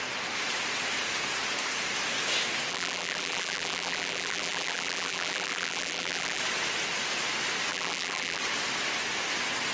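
Heavy rain falling steadily on garden plants, puddles and muddy ground: an even, unbroken hiss.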